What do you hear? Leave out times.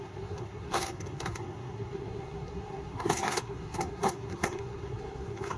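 Metal CPU heatsink and its wire retaining clips being handled and set down onto a server motherboard: irregular metallic clicks and short clatters.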